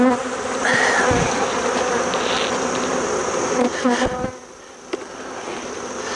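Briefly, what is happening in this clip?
Honeybees buzzing steadily around an opened hive, a low even hum.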